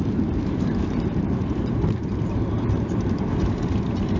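Steady, heavy rumble inside the cabin of a Boeing 737-800 decelerating down the runway just after touchdown, with its ground spoilers deployed.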